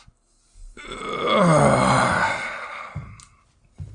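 A man's long, breathy groan, falling in pitch, the sound of someone stirring awake after being knocked out. A few faint clicks follow near the end.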